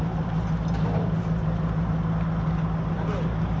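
Heavy truck's diesel engine running steadily, a low even hum with a rumble beneath it.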